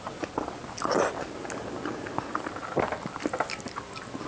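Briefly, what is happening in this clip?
Close-miked eating with the hands: fingers squishing and mixing rice with fish curry on a plate, with biting, crunching and chewing. Short wet clicks run throughout.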